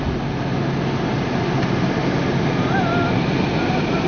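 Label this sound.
vehicle engine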